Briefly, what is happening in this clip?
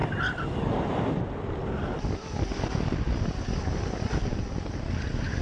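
Electric drift kart sliding across asphalt, its tyres squealing in repeated screeches while the motor's whine wavers up and down with the throttle.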